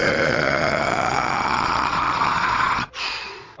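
A man's deep, rough metal-style vocal growl, started suddenly and held for about three seconds before it cuts off.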